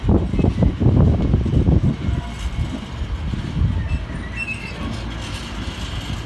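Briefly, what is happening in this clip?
Freight train's container flat wagons rolling past: a steady low rumble with clattering knocks from the wheels and bogies on the rails.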